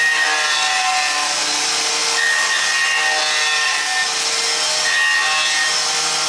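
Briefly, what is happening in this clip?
Porter Spindle Carver's rotary cutter running at speed and grinding into a wooden axe-handle blank: a steady machine whine with a rough rasp of wood being cut.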